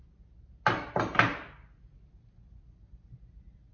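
Three quick knocks in close succession about a second in, each dying away briefly: the bonsai's root ball and the scissors being set down on a wooden board.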